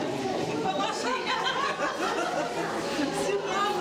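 Chatter of many overlapping voices, with no single speaker standing out.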